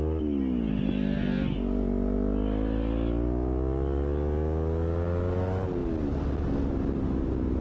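Kawasaki Z250's parallel-twin engine accelerating hard through the gears. The revs climb, fall at an upshift about half a second in, climb steadily for about five seconds, fall at another upshift about five and a half seconds in, then hold fairly steady.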